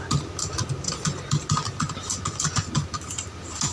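Typing on a computer keyboard: an irregular run of keystroke clicks.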